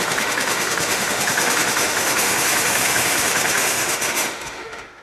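A 196cc single-cylinder four-stroke diesel engine running fast with a loud, rapid clatter of firing pulses. About four and a half seconds in it stops and dies away within a second.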